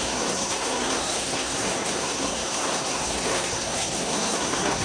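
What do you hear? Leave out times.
Cyclone-force wind blowing hard through a palm tree, a loud steady rushing noise with the gusts buffeting the phone's microphone.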